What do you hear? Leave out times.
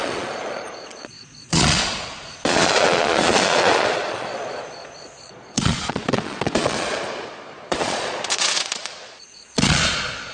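Consumer reloadable ball shells, double-break type, fired one after another from a mortar tube.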